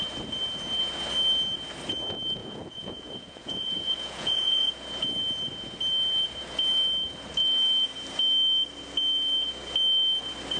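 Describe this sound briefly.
Diesel telehandler engine running steadily.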